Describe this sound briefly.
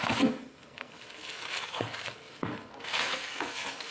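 Plastic packaging crinkling loudly as it is pulled out of a cardboard shipping box.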